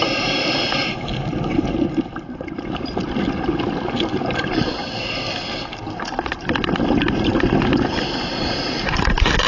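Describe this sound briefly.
Scuba diver breathing through a regulator underwater.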